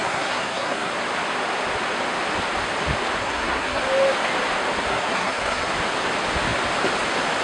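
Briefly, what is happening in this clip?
Wind rushing steadily through the tree canopy, the leaves rustling.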